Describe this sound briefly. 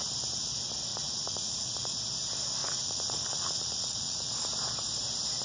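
Steady high-pitched insect chorus, with light, irregular crunching footsteps on dry pine straw and leaves.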